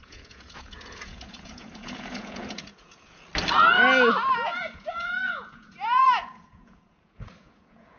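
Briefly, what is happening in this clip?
Shouted calls between riders.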